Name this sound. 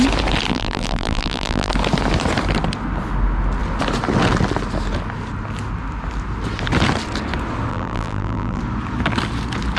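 paper bag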